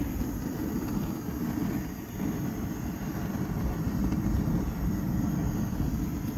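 Steady low rumble of wind buffeting the phone's microphone, with a faint high steady whine above it.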